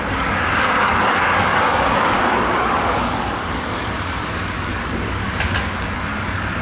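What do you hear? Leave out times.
Farm diesel engines running steadily, from the telehandler and tractor working at the bale trailer.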